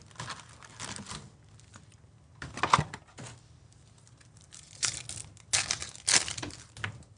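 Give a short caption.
Foil trading-card pack wrappers being torn open and crinkled by hand, in irregular short bursts of tearing and rustling, with packs and cards handled in between.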